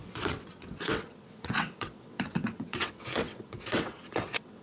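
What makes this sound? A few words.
food chopper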